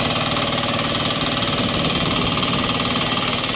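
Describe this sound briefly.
The engine of a turtle tiller (a floating hand tractor) running steadily under load as it tills a flooded rice paddy.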